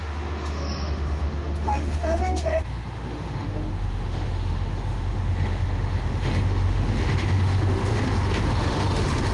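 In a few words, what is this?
bus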